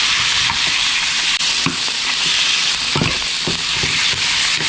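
Diced raw chicken sizzling steadily in hot oil in a nonstick frying pan, with a metal spoon clicking and scraping against the pan a handful of times as it is stirred.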